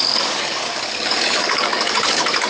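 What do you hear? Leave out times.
Swaraj 855 tractor's diesel engine running hard, with rapid, even firing beats.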